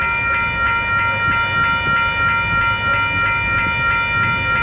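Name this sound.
crossing bells, train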